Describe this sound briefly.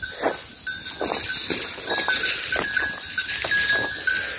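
A livestock bell clinking irregularly as the flock of sheep moves, over short crunching footsteps on stony ground.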